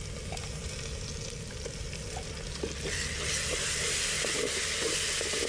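Onions, green chillies and freshly added ginger-garlic paste frying in mustard oil in a clay pot over a wood fire, stirred with a wooden spoon that knocks lightly against the pot. The sizzle swells suddenly about three seconds in.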